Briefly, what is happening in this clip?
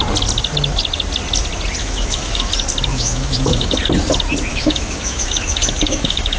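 Outdoor grassland ambience: many short bird chirps and calls over a steady high-pitched drone, with a few sharp snaps.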